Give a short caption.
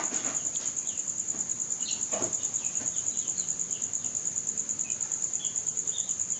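Steady, high-pitched, fast-pulsing trill like crickets, with faint scattered higher chirps and a few soft clicks.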